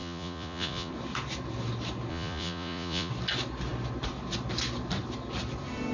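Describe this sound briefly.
Light kitchen handling sounds.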